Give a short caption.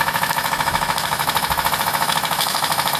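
A Mamod ME3 single-cylinder oscillating steam engine running steadily at speed, giving a rapid, even beat of exhaust chuffs and mechanical ticking. It is driving a three-bladed brass propeller that spins in the air with the boat out of the water.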